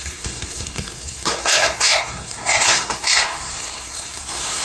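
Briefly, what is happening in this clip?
A metal spatula scrapes across the steel plate of a Blackstone griddle in clusters of quick strokes as shredded hash-brown patties are flipped.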